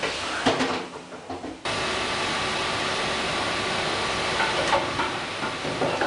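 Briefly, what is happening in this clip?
Riello VFX 300 rotary transfer machine running: a steady hiss of coolant spray and air.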